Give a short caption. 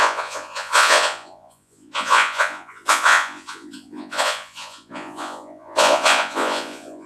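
Irregular plastic clicks and knocks from AA batteries being taken out and fitted into a toy remote-control car and its handheld remote.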